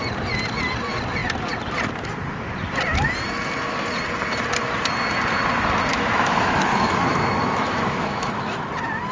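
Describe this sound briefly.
Traffic on a nearby road.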